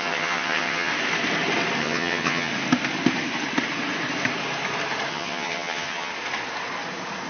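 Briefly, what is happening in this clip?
Model train's wheels and motor running along the track, heard from a camera riding on the train.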